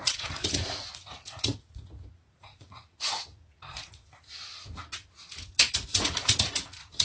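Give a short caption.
Pug puppy pawing and jumping at a mirror: its claws click and scratch against the glass and the hard floor in rapid bursts of clatter, three long bursts with a short one in between.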